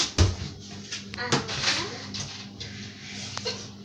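A dull thump about half a second in, then scattered rustles and light knocks.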